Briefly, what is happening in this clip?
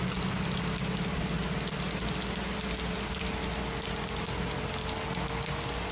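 Rain pattering in scattered drops, with motorcycle engines passing and slowly fading into the distance.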